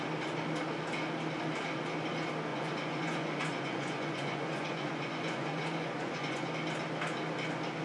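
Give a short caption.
Scattered sharp metallic clicks and knocks as a Nissan R200B differential is jacked up into the car's frame mounts.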